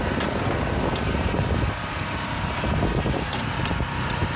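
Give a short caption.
Pressure washer's small engine running steadily.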